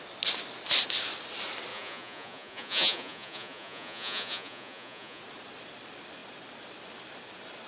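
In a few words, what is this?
handling noise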